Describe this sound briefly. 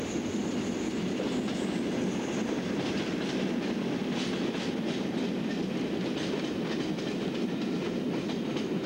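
Passenger train coaches rolling past close by: a steady rumble.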